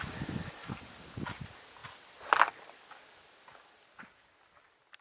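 Scattered short knocks and scuffs, one louder and sharper about two and a half seconds in, growing fainter until they die away near the end.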